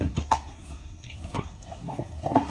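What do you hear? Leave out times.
Bull terrier gnawing and chewing on a chew toy, making irregular clicks and crackles of teeth on the chew.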